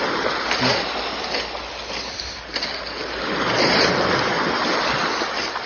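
Small sea waves breaking and washing up a pebble beach, the surge building to its loudest about four seconds in and then fading.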